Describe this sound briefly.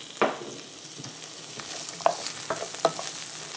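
Asparagus and diced tomato sizzling in hot olive oil in a nonstick frying pan, being stirred, with a handful of sharp knocks of the spoon against the pan.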